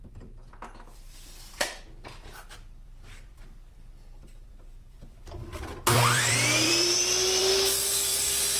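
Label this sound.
miter saw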